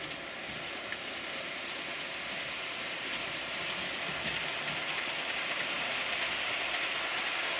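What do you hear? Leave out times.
Model train running on the layout's track: a steady rumble of wheels on rail with rapid fine clicking over the rail joints, growing louder as the train comes nearer.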